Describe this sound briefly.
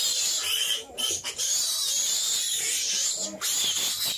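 Litter of week-old native piglets squealing, the high squeals coming in spurts with short breaks between them.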